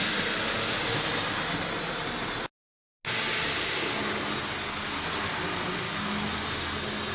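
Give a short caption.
N-gauge model trains running on plastic sectional track.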